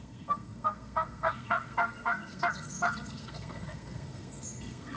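Turkey yelps blown on a hunter's mouth call: a run of about ten evenly spaced notes, roughly four a second, that stops about three seconds in. The calling is meant to draw an answering gobble.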